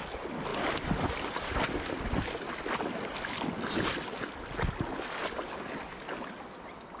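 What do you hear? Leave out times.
Water splashing and churning as a hooked red (sockeye) salmon is fought in close, in irregular bursts over a steady rush of noise, with wind on the microphone.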